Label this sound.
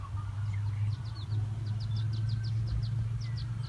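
bird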